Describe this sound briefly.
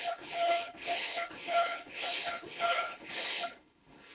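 Hand air pump being worked in about seven quick strokes, each a loud hiss of air with a whistling tone, as it inflates a vinyl inflatable pony through its valve.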